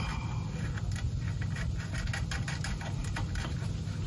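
Scattered light metallic clicks and scrapes of a nut and washer being handled and threaded onto a bolt by hand.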